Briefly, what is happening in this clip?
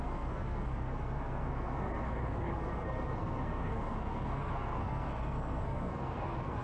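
Car engine idling steadily, a low even rumble heard from inside the stopped car.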